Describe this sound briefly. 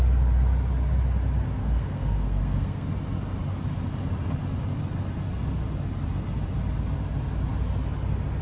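Low rumble of a 2021 MAN TGX 510 truck's straight-six diesel engine and road noise, heard inside the cab while driving. The deep drone swells and eases several times.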